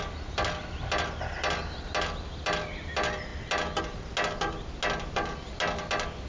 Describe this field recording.
drops falling from a leaky, damaged, rusted drainpipe, twisting a nice dynamic solo on the drainpipe base. Buddy Rich would be impressed. fresh, sunny atmosphere after heavy rain.